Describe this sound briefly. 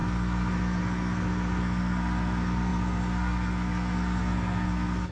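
Fully automatic bean-to-cup coffee machine running a brew cycle: a steady mechanical hum of its pump while it dispenses a single coffee into a mug.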